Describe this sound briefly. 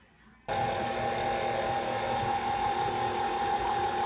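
Electric stand mixer motor running at a steady speed, mixing the cookie ingredients.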